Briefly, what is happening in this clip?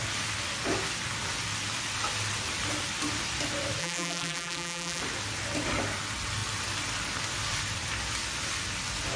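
Bottle gourd greens and stems (lau shak) sizzling in a nonstick frying pan as they are stirred and tossed with a spatula. There is a steady sizzle, with a few sharp clicks of the spatula against the pan.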